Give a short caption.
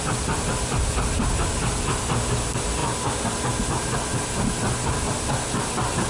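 Steam locomotive working toward the listener.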